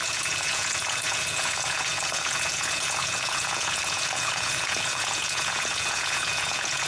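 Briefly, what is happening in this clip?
A whole chicken frying in hot oil in a wok: the oil bubbles and sizzles steadily with dense fine crackling, over a faint steady high tone.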